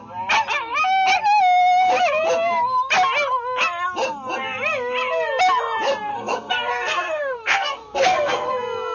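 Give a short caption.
Two red-and-white husky puppies howling, their pitch wavering up and down. The howls overlap more and more as they go.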